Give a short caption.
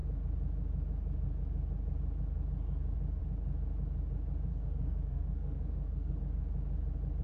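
Steady low rumble heard from inside a car in city traffic.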